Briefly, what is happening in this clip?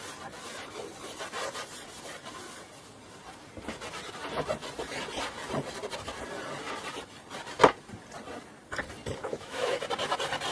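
A cloth rubbing and wiping over the textured vinyl covering of a Marshall valve amplifier head, in uneven strokes. A few sharp knocks cut through.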